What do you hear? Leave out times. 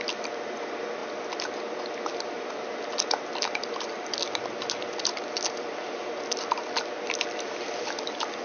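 Cocker spaniel chewing small crunchy treats taken from the fingers.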